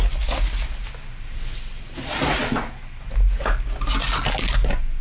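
Plastic shrink-wrap crinkling as it is pulled off a cardboard trading-card box, then the box lid being lifted open with soft scrapes and a few light taps.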